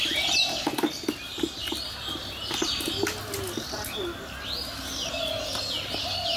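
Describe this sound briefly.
Caught fish flapping against the ground and cast net, and the net rustling as the fish are picked out by hand.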